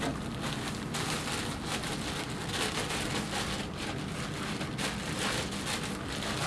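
Ice cubes and salt being mixed in a large plastic zip-top bag: an irregular rattling crackle of ice with crinkling plastic that goes on without a break.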